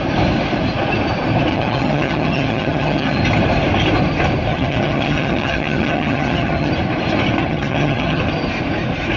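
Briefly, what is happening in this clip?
Kobelco SK500LC crawler excavator travelling, its steel tracks clanking and squealing over its running engine.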